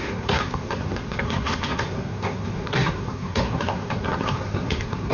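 Typing on a computer keyboard: irregular keystrokes, a few struck harder than the rest, as a command is entered at a router's command line.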